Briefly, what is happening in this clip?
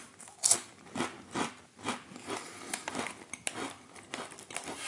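Crunchy potato crisps being bitten and chewed.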